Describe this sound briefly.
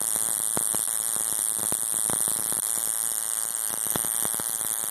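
Spark plugs firing continuously from a bench igniter fitted with a capacitor ignition booster.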